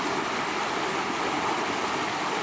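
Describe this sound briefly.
Shallow stream rushing steadily over rocks and small rapids.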